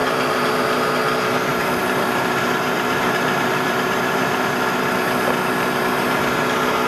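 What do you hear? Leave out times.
Drill press running steadily as it drills a pilot hole through stacked metal pieces.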